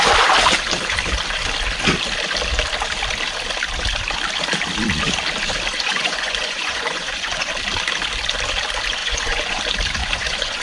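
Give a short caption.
A small forest stream trickling steadily into a pool.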